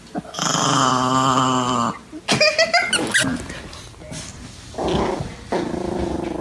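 Small dogs growling: a chihuahua gives one long, low, wavering growl about half a second in. A few short, sharp high sounds follow, and then a steadier, higher growl starts about five seconds in.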